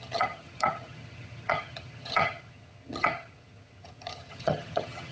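Chef's knife slicing a red onion on a bamboo cutting board: about seven irregularly spaced knocks of the blade striking the board, over a steady low hum.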